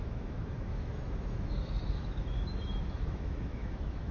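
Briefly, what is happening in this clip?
Outdoor park ambience.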